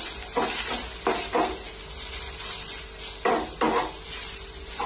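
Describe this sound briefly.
Maggi noodles sizzling in a non-stick frying pan as they are stir-fried with a wooden spatula.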